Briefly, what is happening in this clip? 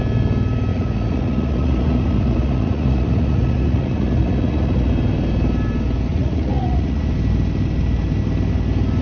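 Helicopter in flight heard from inside the cabin: a loud, steady drone of engine and rotor, with several faint steady whining tones above it.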